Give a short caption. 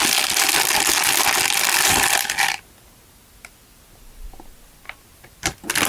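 Thin clear plastic bag crinkling and rustling as a plastic display base is worked out of it, in two long spells.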